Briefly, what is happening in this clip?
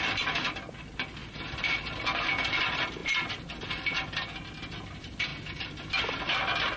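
Loads of harvested crop thrown onto an inclined wire-mesh sieve, clattering and rattling over the metal wires as they tumble down.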